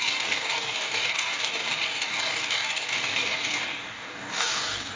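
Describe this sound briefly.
Ridgid drain-cleaning machine's spiral steel cable spinning inside a pipe, with a dense, steady metallic rattle.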